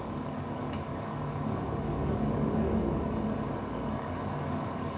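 Droning ambient performance soundtrack: a steady low rumble with held deep tones.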